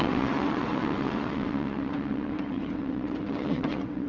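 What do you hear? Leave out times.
Honda NSR250R MC18's two-stroke V-twin idling.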